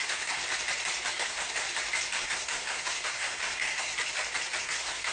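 Ice cubes rattling hard inside a metal cocktail shaker tin as a citrus sour is shaken to chill it, in a rapid, even clatter.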